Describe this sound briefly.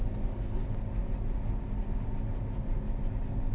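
John Deere 8600i self-propelled forage harvester's V12 engine and driveline running under load, heard inside the cab as a steady drone.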